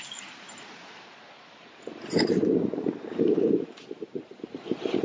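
Wind gusting against the microphone in loud, irregular low buffets from about one and a half seconds in. The hiss of breaking surf rises near the end.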